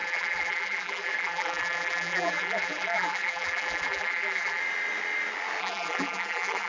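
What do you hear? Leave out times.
Corded electric drill spinning a brass wire wheel pressed against hot cast iron, running steadily with a high whine. This is hot brassing, rubbing brass from the wheel onto the heated casting to leave a thin brass layer.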